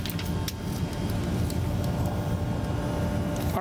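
A loud, steady low machine rumble with a faint even hum, like a running engine or a large fan. A few light clicks come in the first second, as the metal tape measure is handled.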